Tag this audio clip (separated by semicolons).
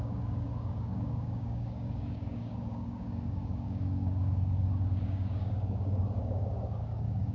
noise; street; highway; traffic